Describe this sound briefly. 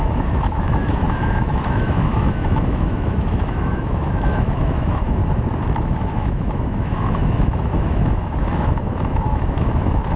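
Steady rush of wind on the microphone from the airflow over a hang glider in flight under tow.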